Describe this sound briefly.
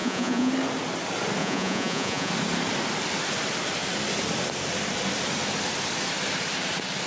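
Steady hiss of rain mixed with traffic on wet city streets.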